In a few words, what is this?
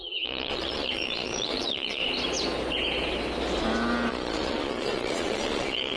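birds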